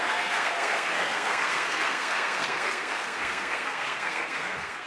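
Live audience applauding, fading out about five seconds in and gone just before the end.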